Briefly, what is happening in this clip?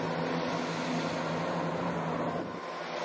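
Chiltern Railways Class 168 diesel multiple unit moving past along the platform: its underfloor diesel engines hum steadily over wheel and rail noise.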